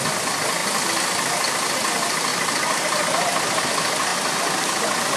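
Steady rush of wind and street traffic, with a vehicle engine running nearby.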